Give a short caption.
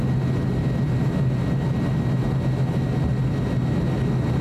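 ATR 42-600 turboprop airliner taxiing, heard from inside the cabin: its Pratt & Whitney PW127 engines and propellers at taxi power give a steady low drone with a faint, thin high whine over it.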